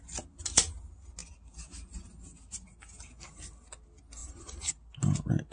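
Pokémon trading cards being handled, sliding and rubbing against one another, in a string of short rustles and clicks with one sharp snap about half a second in.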